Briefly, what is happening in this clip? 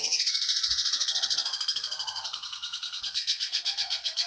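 Long-tailed shrike (cendet) giving harsh, rasping calls that imitate the oriental dollarbird (tengkek buto) at speed.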